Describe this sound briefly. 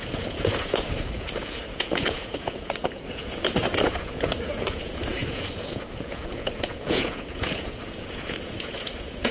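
Mountain bike ridden fast over a bumpy dirt forest trail: a steady rolling noise from the tyres, broken by frequent sharp knocks and clatters as the bike goes over roots and bumps.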